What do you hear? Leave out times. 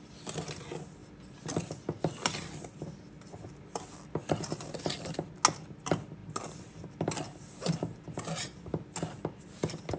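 Wire balloon whisk stirring dry flour and cornmeal in a stainless steel bowl: irregular scraping strokes and light clicks of the wires against the metal.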